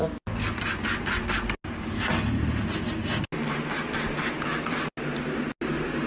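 Hands rubbing and scraping at surfaces while cleaning, in several short pieces that each stop abruptly. The first piece has quick repeated scrubbing strokes.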